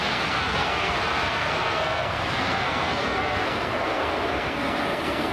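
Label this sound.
airplane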